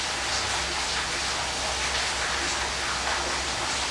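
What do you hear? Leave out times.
Waterfall: a steady, even rush of falling water with no breaks.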